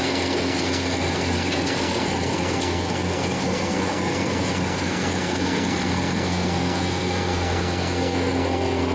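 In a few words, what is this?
combine harvester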